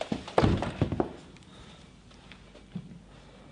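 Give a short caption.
A quick run of knocks and clicks as a wooden office door is pushed open and walked through.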